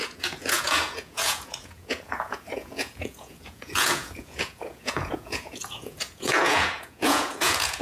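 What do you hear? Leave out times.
Close-miked chewing of a mouthful of shawarma chicken and rice, with many small wet mouth clicks.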